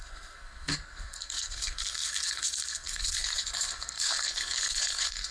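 A baseball card pack wrapper being torn open and crinkled by hand. There is a sharp rip about a second in, then several seconds of crackling rustle, louder past the four-second mark.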